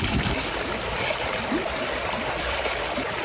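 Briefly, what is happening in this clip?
Shallow stream water rushing steadily over rocks.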